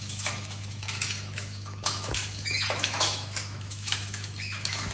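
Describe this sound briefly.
Irregular light clicks, taps and scratches of an eclectus parrot's claws and beak gripping a rope perch and a wooden branch as it climbs, with a small plastic toy held in its beak knocking about, over a steady low hum.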